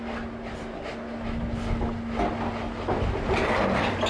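Slow, shuffling footsteps and light knocks of people easing an elderly woman through a doorway, over a steady low hum, with a louder scraping, rattling noise near the end.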